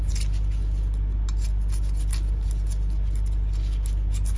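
Old paper gasket being scraped and peeled off a seawater pump's metal wear plate: short, irregular scratchy scrapes and ticks, over a steady low hum.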